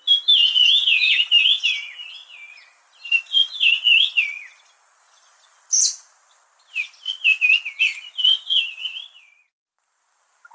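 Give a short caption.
Several birds calling: a quick rattle of clicks.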